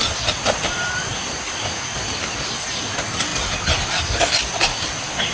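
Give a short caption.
Knife cutting through grilled beef ribs: irregular clicks and scrapes of the blade on bone.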